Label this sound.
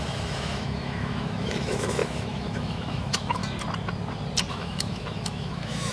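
eating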